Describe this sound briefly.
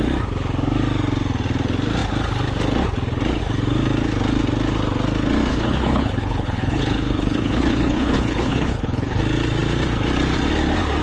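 KTM 350 enduro motorcycle's four-stroke single-cylinder engine running under constantly changing throttle, its note rising and falling.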